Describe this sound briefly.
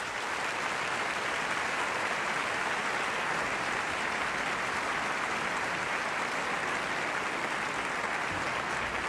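Concert-hall audience applauding after the orchestra's final chord dies away.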